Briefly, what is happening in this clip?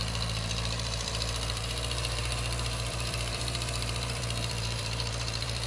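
Tractor's diesel engine working hard, towing a loaded sand trolley up a steep slope.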